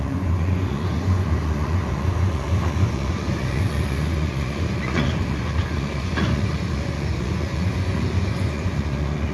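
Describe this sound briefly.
Diesel engine and hydraulics of a crawler excavator digging, running at a steady working drone.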